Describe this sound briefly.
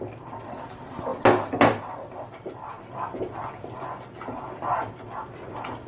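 Wooden spatula stirring a thick onion-tomato masala paste in a nonstick pan: a run of soft scraping strokes.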